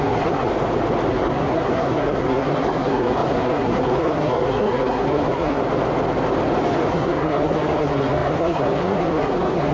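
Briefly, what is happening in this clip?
Tatra 813 Kolos truck's air-cooled V12 diesel running steadily while driving off-road, heard from inside the cab as a loud, constant drone.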